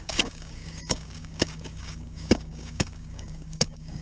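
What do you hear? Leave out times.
Sharp, irregular clicks and knocks of ice-climbing gear (ice tools, crampons, carabiners), about nine in all.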